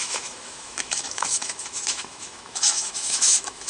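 Pokémon trading cards handled and slid together in the hands: a few sharp card clicks and flicks, with light rustling near the end.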